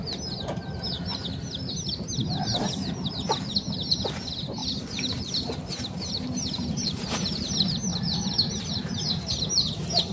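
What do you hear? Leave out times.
Birds chirping in a fast, unbroken stream of short, high, falling chirps, with scattered clicks and a faint low hum underneath.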